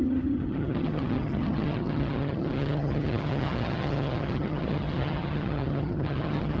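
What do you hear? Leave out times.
A racing engine revving hard, loud throughout, its pitch rising and falling over and over as it accelerates and backs off.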